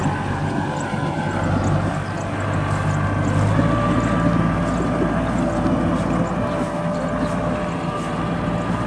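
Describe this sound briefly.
Diesel farm tractor engine running steadily as it pulls a rear rotary tiller through wet paddy mud, fading slowly as the tractor moves away.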